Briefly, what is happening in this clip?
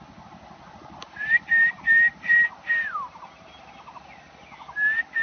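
Heron chicks calling: two runs of about five short, high, squeaky calls, the first run ending in one call that slides down in pitch.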